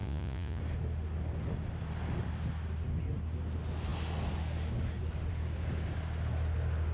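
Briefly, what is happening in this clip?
Passenger ferry under way.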